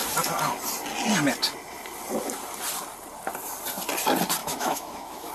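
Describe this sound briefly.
Close-up scuffling and handling noise of a body-worn camera, with irregular clicks and knocks and brief muffled voice sounds, as a handcuffed man is moved into the back seat of a patrol car.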